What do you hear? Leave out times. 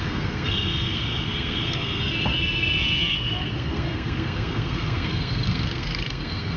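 Steady street traffic noise.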